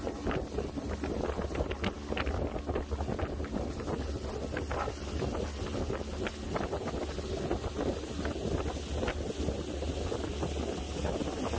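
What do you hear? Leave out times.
A motorboat's engine running steadily under way, with wind buffeting the microphone.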